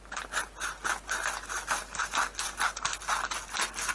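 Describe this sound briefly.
Scissors cutting open a yellow postal mailer: a quick run of snips and crinkling packaging.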